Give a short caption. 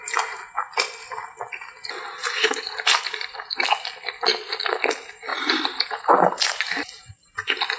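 A person chewing a mouthful of corn dog, with irregular crunches and clicks of the mouth and the fried batter.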